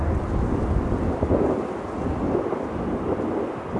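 Airbus A320-214's CFM56-5B jet engines at takeoff climb power, a rumble heard from the ground as the airliner climbs away; the deepest part of the rumble drops off about two seconds in.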